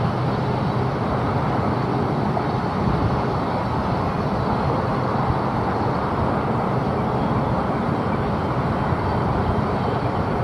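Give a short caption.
Diesel-hauled freight train rolling past: a steady rumble of wheels on rail.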